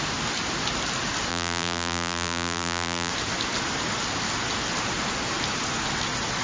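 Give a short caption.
Steady heavy rain falling on wet concrete paving and walls, an even, unbroken hiss.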